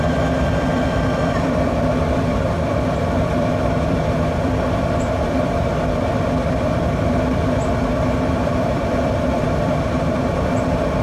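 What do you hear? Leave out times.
Camp Chef pellet grill running under a Savannah Stoker controller: a steady fan hum throughout.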